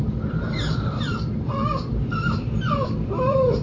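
Small fluffy white dog whimpering in a string of short, high whines, two or three a second, unhappy at being held between her owner's legs.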